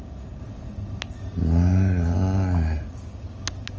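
A man's low wordless hum, about a second and a half long, with a sharp click before it and two quick clicks near the end.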